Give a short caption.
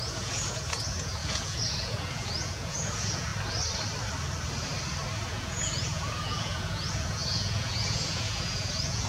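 Outdoor ambience.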